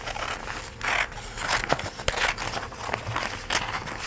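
Scissors snipping through a folded double sheet of newspaper, several short cuts in a row at an uneven pace.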